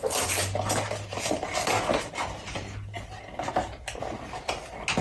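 Small cardboard blind box being opened and handled by hand: irregular rustles and scrapes of the flap and packaging, with a few sharper clicks.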